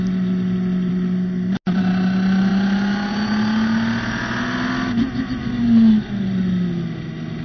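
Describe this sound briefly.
Radical SR3 race car engine running hard on track, its note rising and falling as it accelerates and changes gear.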